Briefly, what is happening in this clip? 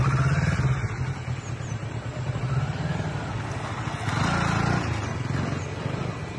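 Motorcycles riding slowly past one after another, their engines running low and steady.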